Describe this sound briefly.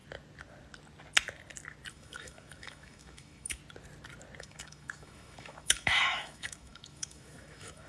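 Close-up mouth sounds of someone chewing wax candy: faint, wet, irregular clicks and smacks.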